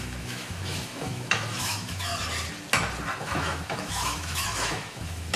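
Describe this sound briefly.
A metal ladle stirring and scraping thick paneer gravy around a frying pan over a gas flame, in irregular strokes with the odd knock against the pan, while the gravy sizzles as it cooks.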